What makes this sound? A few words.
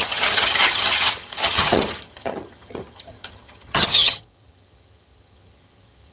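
camera shutter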